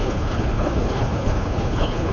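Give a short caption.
Combine harvester running while it cuts barley: a steady drone of engine and threshing machinery.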